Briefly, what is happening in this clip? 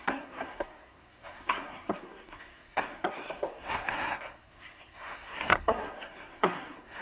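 A prisoner being beaten in a torture scene.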